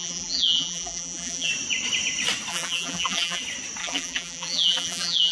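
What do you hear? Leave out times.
Forest ambience: a steady high-pitched insect drone, typical of cicadas, with a bird repeatedly calling short falling whistles, many in pairs.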